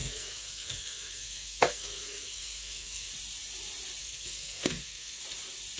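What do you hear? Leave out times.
Dye bath in a large pot giving a faint, steady fizzing hiss that slowly dies down, with scattered small pops and clicks.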